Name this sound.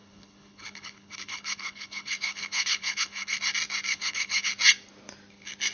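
file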